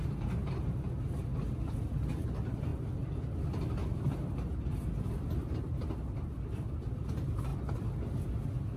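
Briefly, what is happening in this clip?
Amusement-park ride train running steadily along its track, heard from aboard as a continuous low rumble.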